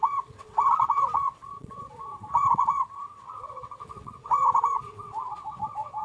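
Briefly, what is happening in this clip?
Zebra dove (perkutut) cooing in rapid staccato phrases.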